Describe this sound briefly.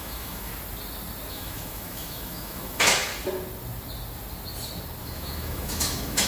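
A few scattered sharp knocks and clicks of tools working the rear toe adjustment under a car on an alignment lift.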